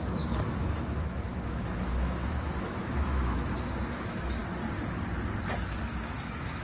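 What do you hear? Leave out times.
Small songbirds singing: several short trilled phrases of rapid, high repeated notes, over a steady low outdoor rumble.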